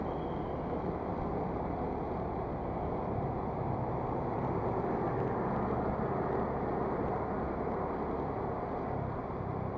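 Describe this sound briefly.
Motor scooter riding along a city street: steady wind and road noise over the small engine running at an even cruising pace.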